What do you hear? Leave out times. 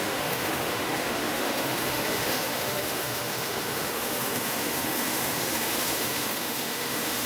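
Breaded catfish strips frying in hot oil in a shallow frying pan: a steady sizzle with small crackles and pops as more pieces are laid in.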